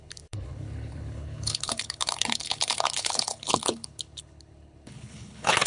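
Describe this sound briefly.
A car tyre rolling over and crushing plastic cups and containers of liquid, with crackling, crunching plastic and splashing liquid.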